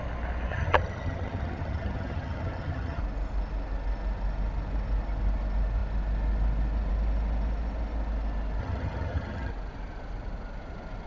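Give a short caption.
EMD SD40-2 diesel locomotives working a loaded rock train, a low steady rumble that swells slightly as they approach.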